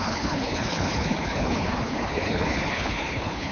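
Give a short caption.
Road traffic on a wet road: the tyres of passing cars hiss in slow swells, over a steady low rumble of wind on the microphone.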